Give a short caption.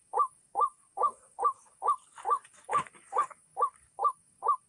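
White-breasted waterhen calling.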